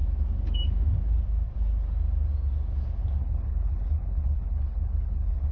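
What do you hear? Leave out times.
Motor boat engines running at low idle as the boat creeps through a marina, a steady low rumble.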